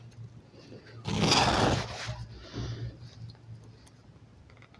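Thick cowhide being drawn through the blade of a hand strip cutter (sacatientos), a rasping scrape of leather splitting that lasts about a second, starting a little over a second in, with a shorter, softer scrape soon after.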